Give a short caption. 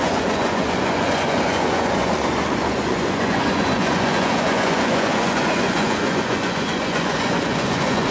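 Freight train cars (tank cars and covered hoppers) rolling past close by.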